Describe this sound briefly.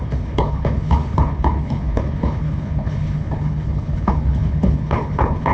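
Knife chopping red chillies on a wooden cutting board.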